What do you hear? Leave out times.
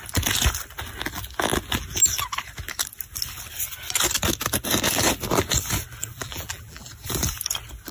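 Hand rake scraping and digging through root-filled soil: irregular scrapes, crunches and sharp knocks.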